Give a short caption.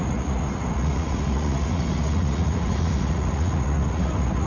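Steady chorus of insects: a continuous high-pitched trill that does not change, over a low rumble.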